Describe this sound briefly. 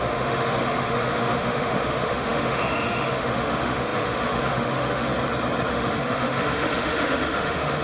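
S class diesel-electric locomotives' engines running under load as a grain train approaches and passes, a steady mechanical drone with rail noise.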